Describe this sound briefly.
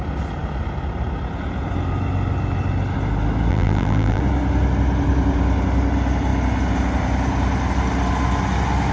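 Caterpillar C15 six-cylinder diesel of a semi truck running.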